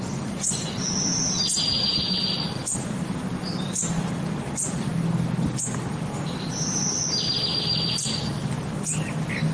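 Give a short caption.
Small birds chirping: short, sharp high chirps scattered throughout.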